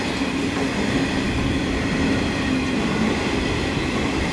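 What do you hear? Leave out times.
Grain train passing: a diesel locomotive running and wagons rolling on the rails.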